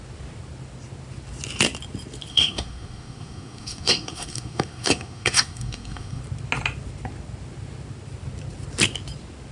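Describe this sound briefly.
Thin soft plastic cup of slime being squeezed and handled, crackling and clicking while sticky slime peels away from its walls. Irregular sharp clicks.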